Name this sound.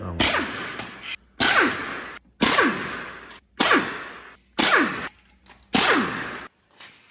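air wrench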